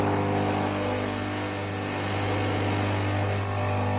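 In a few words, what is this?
espresso machine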